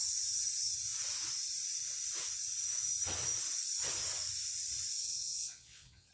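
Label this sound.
hiss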